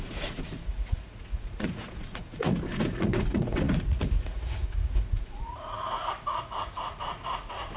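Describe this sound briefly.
Rustling, flexing and knocking as the thin fibreglass sheet of a boat hull is handled.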